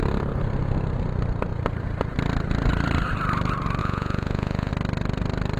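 Go-kart engine running, heard from onboard the kart; its note drops under half a second in as the throttle eases, with a few short clicks about one and a half seconds in.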